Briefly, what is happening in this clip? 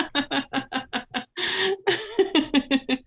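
Laughter: a long run of quick 'ha' pulses.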